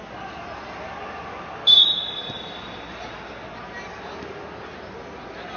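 Referee's whistle: one short, sharp blast about one and a half seconds in, signalling the restart of the wrestling bout, over the steady murmur of a crowd in a large gym.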